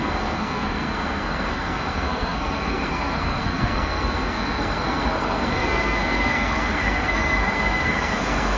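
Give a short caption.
WESTbahn Stadler KISS double-deck electric train running slowly in to the platform: a steady rumble with a thin high whine.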